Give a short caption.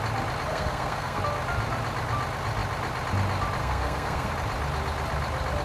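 Heavy dump truck engine running steadily as the truck drives along, a low rumble under a dense noisy wash.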